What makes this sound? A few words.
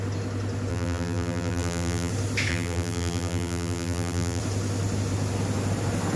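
spray gun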